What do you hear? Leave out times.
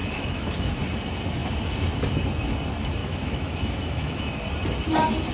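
Passenger train rolling slowly through the station, heard from aboard.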